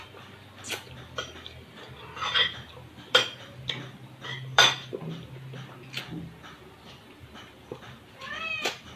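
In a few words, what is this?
plate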